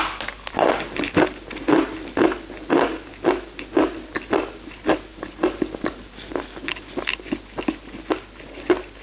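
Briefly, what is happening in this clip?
Close-miked chewing of lumps of edible chalk.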